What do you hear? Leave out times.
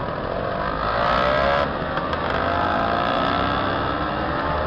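Many classic motor scooter engines running and revving one after another as a column of scooters pulls away, with engine notes rising and falling over a steady mass of idling.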